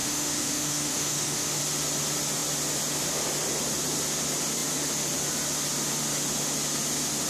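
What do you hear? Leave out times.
Tammermatic RoboJet tunnel car wash running: a steady rush of water spray and machinery noise.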